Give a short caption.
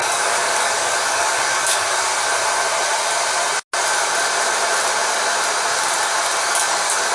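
Hot oil sizzling steadily as kembang goyang batter fries on its flower-shaped mold.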